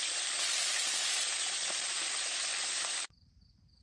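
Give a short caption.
Small sharp-nosed fish deep-frying in a wok of hot oil, a loud steady sizzle.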